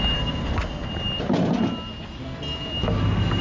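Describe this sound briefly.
Hand pallet jack rolling across a concrete slab, its wheels rumbling.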